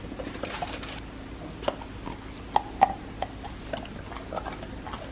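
Golden retriever puppy chewing a dog treat: faint, irregular crunches and clicks, a few sharper ones between about one and a half and three seconds in.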